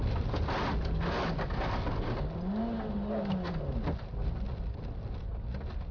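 Peugeot 106 rally car's engine heard from inside the car at speed on a gravel stage, revs climbing, dropping and climbing again with throttle and gear changes. Loose gravel and stones rattle and ping against the car's underside.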